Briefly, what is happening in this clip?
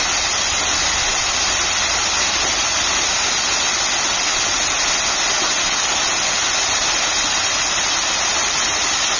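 A small waterfall pouring down a stepped stone masonry wall, splashing onto the ledges and the pool below in a steady, unbroken rush that is strongest in the high range.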